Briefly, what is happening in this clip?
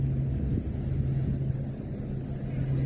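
Traffic noise from stopped city buses and cars: a steady low engine hum from idling diesel buses.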